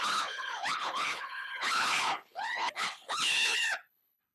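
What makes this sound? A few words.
screaming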